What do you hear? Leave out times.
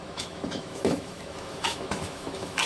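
A gloved hand kneading a soft, sticky dough in a stainless steel bowl: irregular soft squishes and light knocks as the dough and hand press against the metal.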